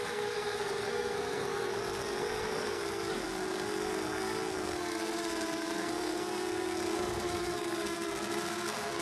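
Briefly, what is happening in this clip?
Brushless RCX motors and propellers of a 240-size FPV racing drone whining, recorded from the drone's own onboard camera. The pitch wavers up and down continuously as the throttle changes, with the motors' slightly different notes heard together over a rush of prop wash.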